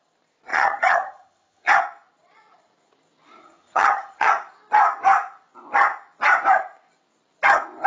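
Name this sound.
dog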